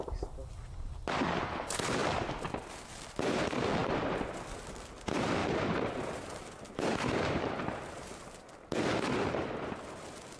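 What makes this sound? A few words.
firework battery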